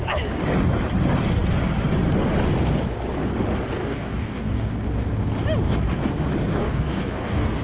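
Wind buffeting the microphone over water sloshing and splashing against the boat's side, where a hooked sailfish thrashes at the surface. It gets louder about half a second in.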